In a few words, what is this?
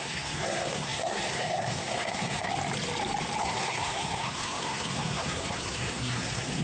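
liquid pouring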